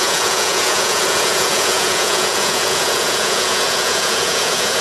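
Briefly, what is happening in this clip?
Combine harvester running with a steady engine and machinery noise.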